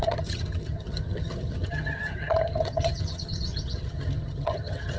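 Dishes and cups being handled during hand dishwashing: a few sharp clinks and knocks, the loudest about two and a half seconds in and again near the end. Faint bird calls are heard in the background.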